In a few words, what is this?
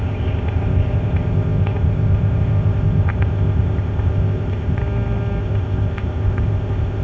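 hum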